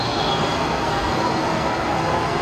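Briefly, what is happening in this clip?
N700S Shinkansen train running with a steady, even rush of noise as it pulls out of the station.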